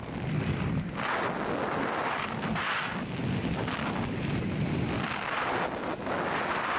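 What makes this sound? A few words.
wind noise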